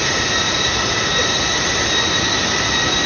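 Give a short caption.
Forest insects, cicadas, shrilling high and steady, the sound throbbing in a slow, even pulse.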